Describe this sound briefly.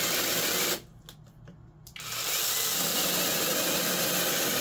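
Bei & Hong brushless 6-inch cordless mini chainsaw running steadily while cutting through a log.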